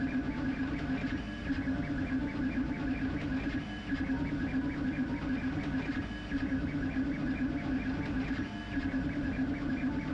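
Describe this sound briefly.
Creality K1C 3D printer printing at high speed, its toolhead darting back and forth.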